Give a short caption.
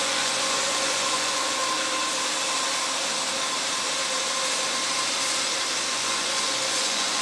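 Metal-working centre lathe running and turning a metal bar: a steady mechanical hum with a constant whine.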